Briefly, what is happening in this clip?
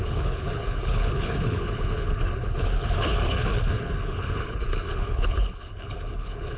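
Strong wind buffeting the microphone of a helmet-mounted action camera, a loud unsteady rumble, with the hiss and scrape of skis running through snow.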